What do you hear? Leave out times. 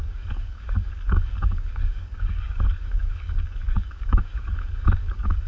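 Running footfalls on a rock and dirt trail, heard through a camera carried by a runner.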